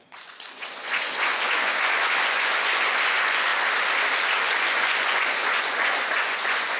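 Audience applauding. The clapping starts just under half a second in, builds quickly, holds steady and eases off slightly near the end.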